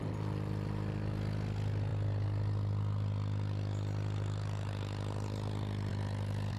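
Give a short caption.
Farmall M tractor's four-cylinder engine running at a steady speed while it drives through snow.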